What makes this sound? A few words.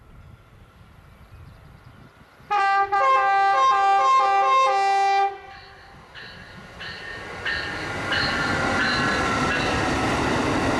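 train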